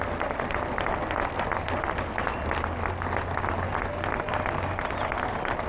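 Audience applauding, with several sharp individual claps a second standing out clearly above the crowd's clapping.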